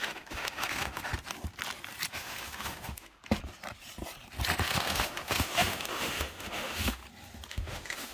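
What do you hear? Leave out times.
Crumpled brown kraft packing paper crinkling and rustling as it is pulled out of a cardboard shipping box by hand, with a couple of short lulls.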